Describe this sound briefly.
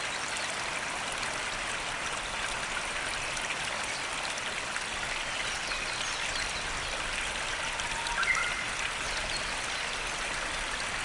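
Steady rushing of flowing water, like a small stream.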